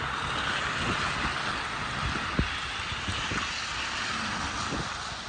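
Steady hiss of city traffic on a wet, snowy street, with a few low knocks, one sharper about two and a half seconds in.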